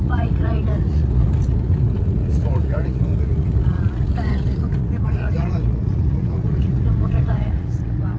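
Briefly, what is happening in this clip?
Car driving on an open road, heard from inside the cabin.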